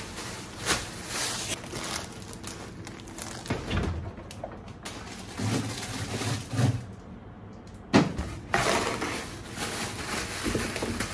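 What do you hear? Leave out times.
Thin plastic grocery bags rustling and crinkling as produce is unpacked, with scattered small knocks and thumps as onions are set into a plastic colander.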